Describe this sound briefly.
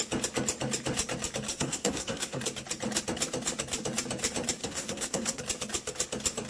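Wire balloon whisk worked fast by hand in a stainless steel bowl of heavy cream, its wires clicking rapidly and steadily against the metal as the cream is whipped toward peaks.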